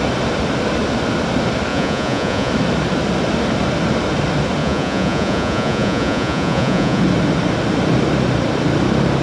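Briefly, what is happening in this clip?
River water pouring over a low dam and rushing across a rocky bed: a steady, unbroken rush of falling water.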